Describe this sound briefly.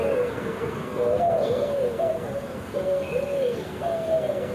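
Doves cooing over and over: short rising-and-falling coos follow one another, with a few faint higher chirps from small birds.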